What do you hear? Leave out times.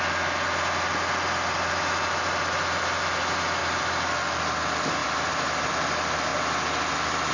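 Fire engines running steadily, a constant mechanical drone with hiss.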